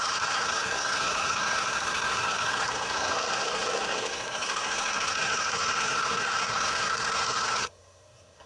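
Scroll saw running at slowed speed, its fine number 2 jeweler's blade cutting sheet metal sandwiched between two pieces of 1/8 inch plywood, with a fast, even chatter from the blade strokes. The sound cuts off abruptly near the end.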